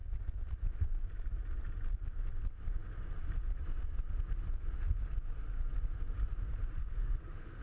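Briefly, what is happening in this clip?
Wind rushing over an action camera's microphone during a fast downhill mountain bike descent, with a constant clatter of small knocks and rattles from the bike running over rough dirt, boards and gravel.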